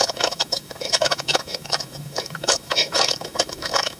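Small irregular clicks and crinkles of a thin wire twist tie being untwisted and pulled against a hollow plastic toy shop, with one sharper click about three seconds in.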